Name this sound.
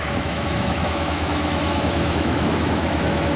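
tamping machine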